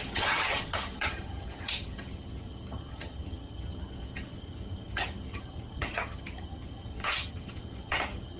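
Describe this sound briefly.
Metal fork tines pressing down the edges of puff pastry in a disposable aluminium foil pan, sealing them: irregular clicks and taps of the fork on the foil, with a few longer rustles of the foil pan.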